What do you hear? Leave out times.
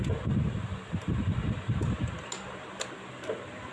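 Standing electric fan running on test after the broken wire in its power lead was joined.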